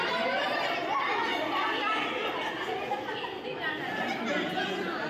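Several women's voices chatting over one another at once, an indistinct babble of conversation.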